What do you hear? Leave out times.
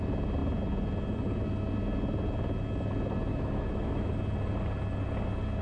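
Airbus H125 (Esquilo B3) helicopter running steadily, its turbine and rotor making a constant whine of several steady tones over a low rumble.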